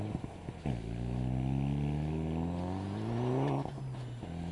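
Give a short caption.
Mitsubishi Lancer Evolution rally car's turbocharged four-cylinder engine revving hard as the car slides on ice.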